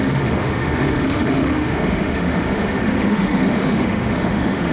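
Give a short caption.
ZiD-4.5 single-cylinder two-stroke engine running steadily with a thin, steady high whine, driving a screw-cone log splitter as logs are pushed onto the spinning cone.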